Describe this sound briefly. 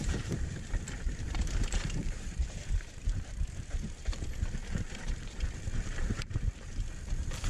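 Mountain bike ridden down a dirt singletrack, heard from a camera on the rider: wind buffeting the microphone over tyres rumbling on dirt and the bike rattling over the rough trail.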